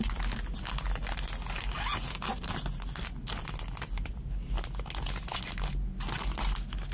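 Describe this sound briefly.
Clear plastic bag crinkling and tearing in irregular bursts as it is opened and handled.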